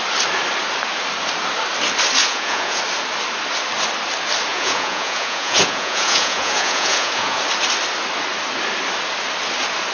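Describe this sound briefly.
A Shiba Inu rooting about in thin snow over grass.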